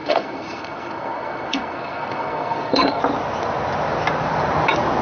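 Light metallic clicks and clinks of circlip pliers and a new circlip against the splined driveshaft as the circlip is fitted; about five clicks, the sharpest about three seconds in.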